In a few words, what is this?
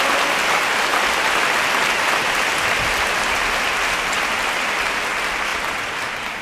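applause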